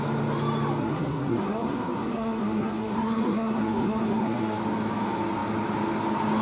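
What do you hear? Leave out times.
Tour bus engine and the cars following it running steadily as they climb toward and approach on a two-lane road, a continuous engine hum with road noise.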